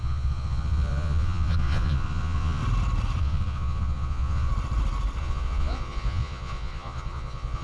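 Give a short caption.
Royal Enfield Bullet Electra 350's single-cylinder four-stroke engine running steadily under a rider off-road, its low even pulse continuous.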